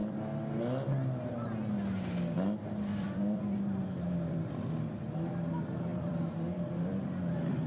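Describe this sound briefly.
Demolition derby cars' engines running, the pitch wavering up and down with light revving, under a crowd's voices.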